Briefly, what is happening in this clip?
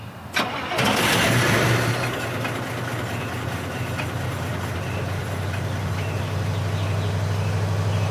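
A click.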